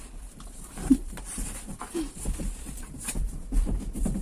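Dog playing with and mouthing an old cloth child's hat on a bed: scattered rustling, pawing and chewing noises, with two short grunts about one and two seconds in.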